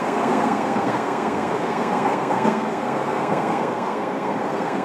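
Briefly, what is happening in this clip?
JR Kyushu 305 series electric train running, heard from inside a motor car.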